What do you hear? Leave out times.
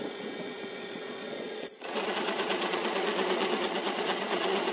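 Metal lathe running as a cutting tool turns down a steel trolley axle tube: a steady machining noise over the hum of the machine.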